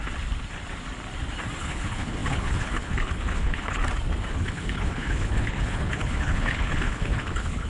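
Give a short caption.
Wind rushing over the camera microphone on a mountain bike descending a dirt trail. Under it are knobby tyres rolling on loose gravel and dirt, with a few short clatters from the bike.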